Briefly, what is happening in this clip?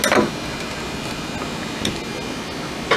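Scattered small metal clicks and taps of a Torx screwdriver seating in and turning the screws of a stainless steel dishwasher door panel.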